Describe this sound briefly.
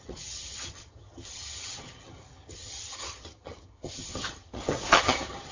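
Peel-and-stick wallpaper being rubbed and smoothed onto a wall: repeated soft rubbing strokes.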